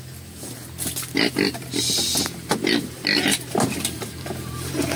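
Pigs grunting and oinking at the trough as feed is ladled in: a string of short, irregular calls in the second half, over a steady low hum.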